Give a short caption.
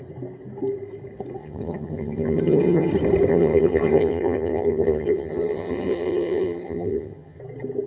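A diver breathing underwater through a regulator: a short hissing inhale.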